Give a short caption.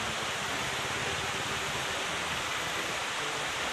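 Steady, loud rush of water, an even hiss with no pauses or changes.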